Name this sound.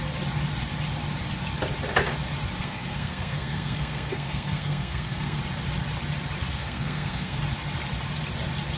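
sizzling sauce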